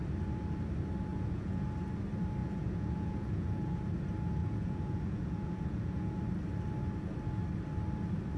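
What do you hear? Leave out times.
Steady cabin noise of a Boeing 787-9 airliner on approach, heard from a window seat beside the wing: a low rumble of engines and airflow with a faint high whine held on one note.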